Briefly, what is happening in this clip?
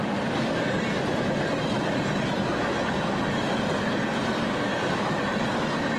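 Coal train cars rolling past close by: a loud, steady rumble and rattle of steel wheels on the rails.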